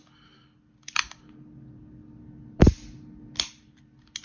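Empty Smith & Wesson Model 65-5 stainless .357 revolver being dry-fired double action: sharp metallic clicks of the lockwork and hammer, about one every second, some of them doubled.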